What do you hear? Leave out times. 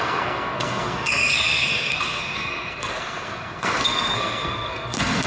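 Badminton rally: rackets striking the shuttlecock in a string of sharp hits that echo around a large hall.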